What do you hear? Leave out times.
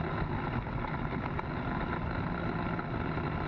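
Polaris RZR side-by-side driving over a gravel and dirt track, picked up close to the wheels.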